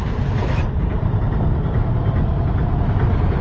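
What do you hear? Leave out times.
Street traffic with tuk-tuk and motorbike engines running close by over a steady low rumble.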